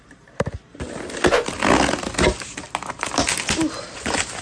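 Cardboard shipping box being opened by hand: a run of irregular scrapes, taps and knocks as the tape is split and the flaps are pulled back. It starts about a second in, after a brief near-silence.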